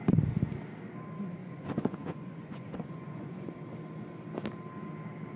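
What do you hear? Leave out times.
Automatic tunnel car wash heard from inside the car: a steady rush of water spray and machinery.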